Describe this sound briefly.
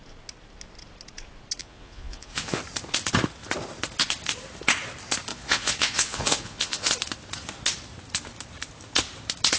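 Wood fire crackling and popping.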